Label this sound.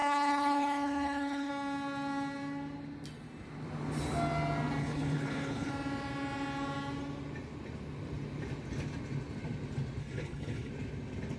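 passenger train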